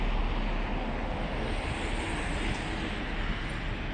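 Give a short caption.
City street traffic.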